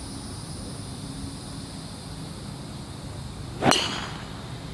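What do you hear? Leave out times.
A driver striking a golf ball off the tee.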